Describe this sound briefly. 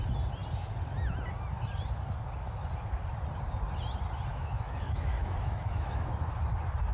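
Many short bird calls and chirps, over a low rumble of wind on the microphone.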